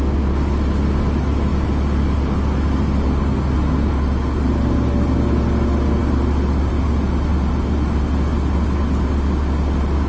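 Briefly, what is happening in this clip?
Steady in-cabin road noise from a moving car: a low rumble of engine and tyres with tyre hiss on the wet road surface, and an engine hum that shifts in pitch now and then.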